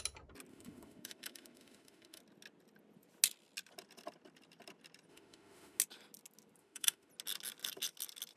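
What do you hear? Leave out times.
Socket ratchet wrench clicking in quick runs while bolts are loosened, with scattered taps of metal tools and parts.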